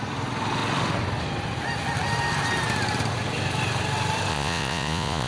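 A rooster crowing in the distance, one drawn-out call near the middle, over a steady low outdoor rumble.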